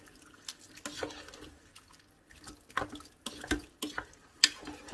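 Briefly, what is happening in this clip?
Plastic spoon stirring chicken and vegetables in stock in an electric pressure cooker's inner pot.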